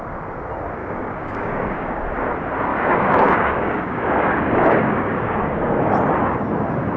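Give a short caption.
Canadair CT-114 Tutor jets, a nine-ship formation, flying past.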